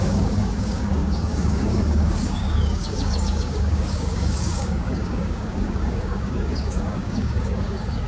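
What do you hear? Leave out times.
Steady low rumble of distant road traffic.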